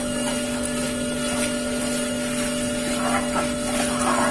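A steady low electrical hum, with faint soft sounds of a hand working lumpy flour-and-curd jalebi batter in a glass bowl. The hand sounds come a little more often about three to four and a half seconds in.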